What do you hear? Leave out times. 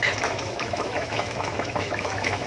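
Coconut milk sauce with fish simmering in a wok, a steady bubbling with many small pops.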